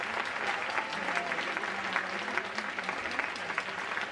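Large audience applauding: a dense, steady patter of many hands clapping.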